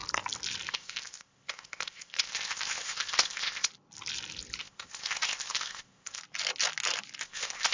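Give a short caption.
Close handling sounds of lip gloss being repaired: applicator wands drawn out of their tubes, and a plastic piping bag of red lip product squeezed and kneaded between the fingers.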